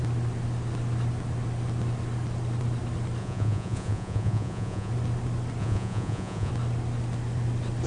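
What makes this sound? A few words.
hum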